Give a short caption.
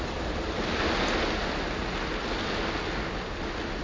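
Heavy rain and wet-road noise heard from inside a moving car.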